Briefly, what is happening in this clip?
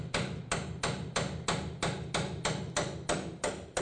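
Hammer blows on a punch driving a rusted tail light junction block out of a truck's steel frame rail: two single strikes.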